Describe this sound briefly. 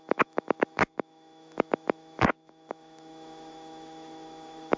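Helicopter headset intercom audio.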